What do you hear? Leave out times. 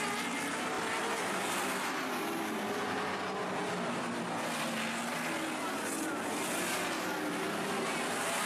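A field of late model stock cars racing, their V8 engines rising and falling in pitch again and again as the cars pass and lift for the turns, several engines overlapping.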